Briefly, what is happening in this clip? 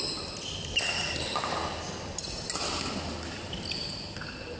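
Badminton play: rackets striking the shuttlecock in short, sharp hits, mixed with brief high squeaks of shoes on the court floor.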